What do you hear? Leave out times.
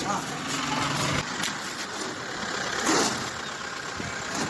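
A heavy metal paper plate making machine being shifted about on a truck bed: knocks and scrapes of metal on the truck's floor over a steady low rumble.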